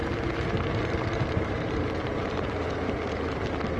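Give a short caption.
Hero Xpulse 200 single-cylinder motorcycle engine running on the move, its pitch rising and falling with throttle changes.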